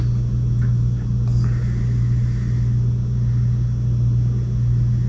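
Steady low background hum at an even level, with a few faint light clicks near the start.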